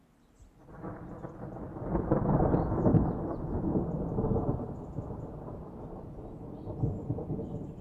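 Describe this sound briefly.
Thunder.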